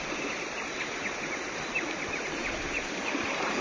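A shallow river running over gravel and stones, a steady rushing of water.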